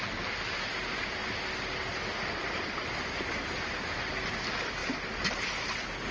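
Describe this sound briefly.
Steady rush and wash of sea water along the bow of a moving boat, with wind noise on the microphone.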